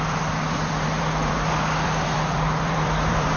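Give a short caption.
Steady road and traffic noise from inside a moving car, with a constant low engine hum underneath.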